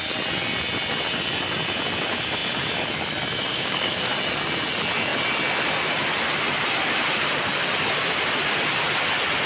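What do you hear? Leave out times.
Chainsaw running at high revs, ripping lengthwise down a wooden plank along the grain.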